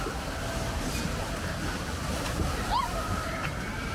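Water rushing and sloshing steadily along a water ride's channel, with faint voices in the background.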